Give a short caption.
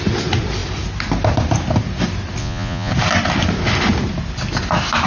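Soft, intermittent handling of cardboard packaging: quiet scrapes, rustles and taps as a box insert is lifted and a small accessory box is opened, with a few sharper clicks scattered through.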